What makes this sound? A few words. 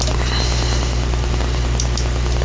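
computer mouse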